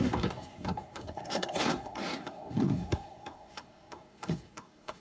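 A plastic instrument cluster being handled and set down: rustling, clunks and light clicks, with a heavier thud about two and a half seconds in and a few sharp clicks near the end. A thin steady tone runs underneath and stops about three seconds in.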